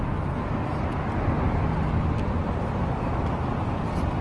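Steady outdoor background noise with a low hum, like distant urban traffic, and a few faint light ticks as paper flash cards are handled on a table.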